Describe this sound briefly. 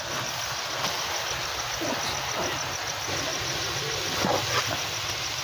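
Metal spatula tossing and stirring noodles and vegetables in a large metal wok over a steady sizzle, with irregular clanks and scrapes against the pan. Crickets chirp steadily in the background.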